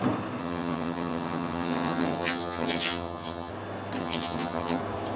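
Sharp metal clicks and clinks of a steel chuck key being handled and fitted into a lathe's three-jaw chuck, a few at a time with pauses between, over a steady low hum.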